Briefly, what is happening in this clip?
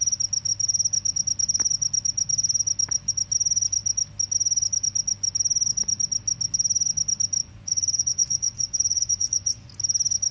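Male crickets chirping by rubbing their raised wings together: a loud, shrill, rapidly pulsed trill, nearly continuous, broken by a few short pauses.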